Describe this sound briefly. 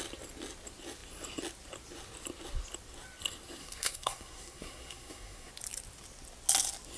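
Crisp rolled wafer sticks with a cream filling bitten and chewed close to the microphone: irregular small crunches.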